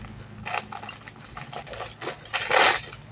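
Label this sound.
plastic packet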